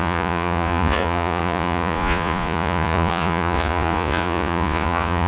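Light, sharp ticks about once a second, with a few extra clicks in between, over a faint steady hum.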